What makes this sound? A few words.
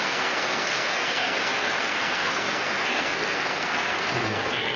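audience applause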